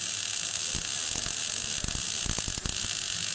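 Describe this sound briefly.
MAG (gas metal arc) welding arc burning steadily with a continuous crackling hiss while a weld pass is run vertical-up on a 12 mm plate butt joint.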